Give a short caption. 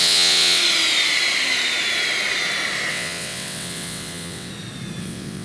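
Home-made centrifugal-compressor gas turbine jet engine spooling down after its fuel is shut off.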